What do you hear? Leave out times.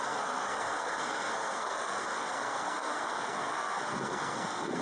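Steady rush of passing motorway traffic, tyre and engine noise blended into one continuous roar.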